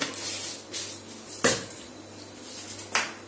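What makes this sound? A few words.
containers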